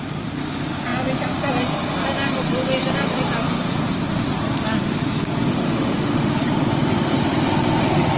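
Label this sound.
vehicle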